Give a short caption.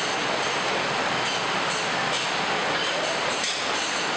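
Robotic case packer working on a factory floor: a loud, steady mechanical rush.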